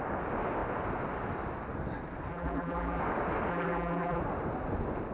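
Sea waves breaking and washing up a pebble beach, swelling louder as each wave comes in, with wind buffeting the microphone.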